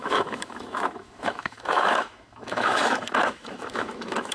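Hard plastic wheels of a toddler's ride-on toy tractor rolling over rough asphalt, giving an irregular crackling and crunching with scattered clicks. The sound swells twice, about two seconds in and again around three seconds, with a sharp click near the end of the second swell.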